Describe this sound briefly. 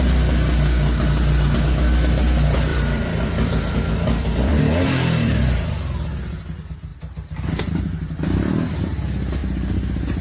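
BMW R1200C's boxer-twin engine running.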